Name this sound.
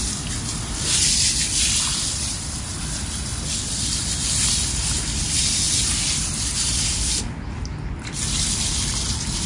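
water spray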